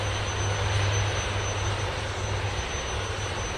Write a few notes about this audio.
Ignition of a 65 MW electric arc furnace melting scrap into steel at Thy Marcinelle. Binaural. Zoom H2 with OKM ear mics.